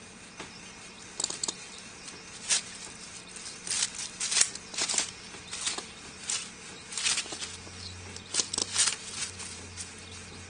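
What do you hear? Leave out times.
Eastern gray squirrel in a wire live trap: irregular sharp clicks and short rasps, its angry chatter, mixed with rustling of the dry leaves it moves in.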